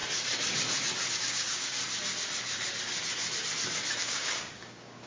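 Fine sandpaper rubbed lightly back and forth over a slick-surfaced printed image in rapid, even strokes, scuffing it so the gesso laid on next won't bubble up. The sanding stops about four and a half seconds in.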